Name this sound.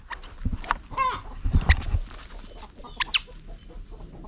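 otter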